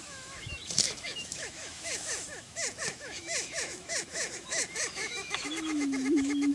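Greater prairie chickens calling on a lek: a run of quick yelping cackles, each rising and falling, about three or four a second. From about five and a half seconds in, a displaying male gives a low, steady booming moan.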